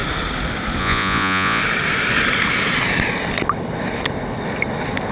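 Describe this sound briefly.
River water rushing over rapids, a steady hiss with several sharp knocks and clicks from the camera being handled.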